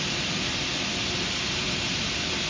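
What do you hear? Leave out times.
Salvamac Classic 50 crosscut saw running with a steady, loud hiss of spinning blade and dust extraction.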